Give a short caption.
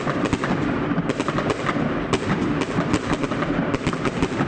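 Aerial fireworks going off in a dense, rapid run of bangs and crackles.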